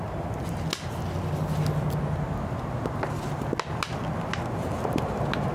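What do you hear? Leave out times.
Thin plastic of a two-litre soda-bottle planter clicking and crackling as the two halves are twisted apart.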